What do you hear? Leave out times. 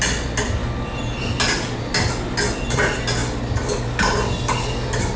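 Irregular light clicks and clinks, like dishes and utensils being handled at an ice cream counter, over a steady low machine hum.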